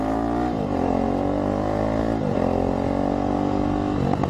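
Sport motorcycle's engine accelerating through the gears. Its pitch climbs, drops sharply at an upshift about a second in and again near two and a half seconds, then climbs again.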